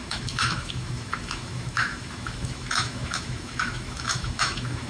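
Small dog eating, faint irregular crunching and clicking of food being chewed, one or two crunches a second.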